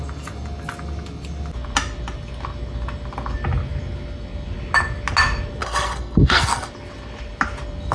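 Kitchen knife scraping and knocking on a bamboo cutting board while chopped raisins are scooped up and tipped into a ceramic bowl. A few sharp clicks and clinks with short scrapes, the loudest knock about six and a half seconds in.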